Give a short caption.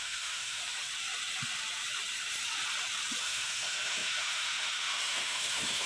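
Malabar spinach and vegetables frying in hilsa fish oil in a pan: a steady sizzle, with scattered knocks in the pan.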